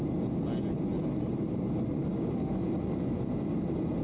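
Steady, even noise of an airliner's engines and rushing air, heard inside the passenger cabin.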